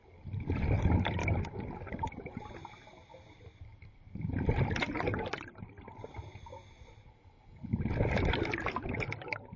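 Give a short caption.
Scuba diver breathing through a regulator.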